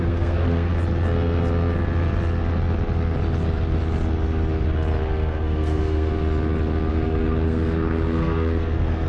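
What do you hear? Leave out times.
Yamaha R3's parallel-twin engine pulling steadily at highway speed, its note slowly rising and falling.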